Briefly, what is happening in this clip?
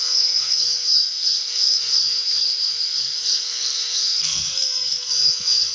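Angle grinder running with a steady high whine, its abrasive disc grinding rust off a clamped steel knife blade.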